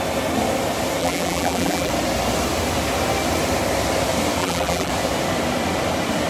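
Steady droning ventilation noise, even throughout with no distinct events.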